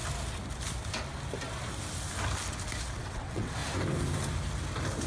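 Dry pine needles rustling and crackling as handfuls are pulled out of a roof gutter, with one sharp click about two and a half seconds in.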